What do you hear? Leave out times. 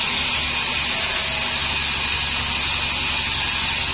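Band sawmill running steadily, its narrow blade ripping lengthwise through a wooden plank. The sound is a continuous whirring cutting noise over the hum of the saw's drive.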